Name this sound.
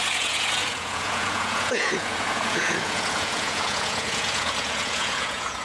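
van engine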